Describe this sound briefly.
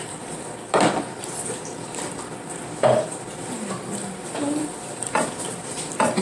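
Eating sounds from a person chewing soft food: scattered clicks and smacks, about four sharper ones, with a few brief faint murmurs.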